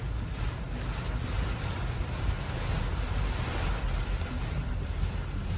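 Thunderstorm rain and wind beating on a car, heard from inside through a dashcam: a steady noise with a heavy low rumble.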